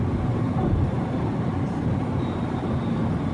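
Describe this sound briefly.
Steady road and engine noise inside a car's cabin at highway speed: a constant low drone with tyre and wind rush.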